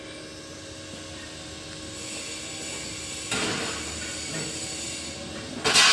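Square steel tube frame being shifted on a concrete floor: a sudden scraping noise about three and a half seconds in and a louder, harsher scrape near the end, over a steady electrical hum.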